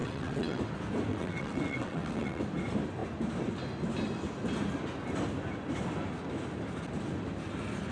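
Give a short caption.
Freight train of tank cars and covered hoppers rolling past, wheels clicking over the rail joints in a steady clickety-clack over a continuous rumble.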